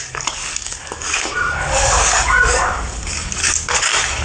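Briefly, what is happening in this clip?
Shovels scraping across a concrete floor as they scoop and turn a heap of wet cement, soil and trash mix, in irregular strokes.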